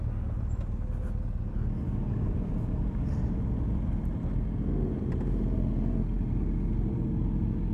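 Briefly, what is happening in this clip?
Motorcycle engines at highway speed with wind rush.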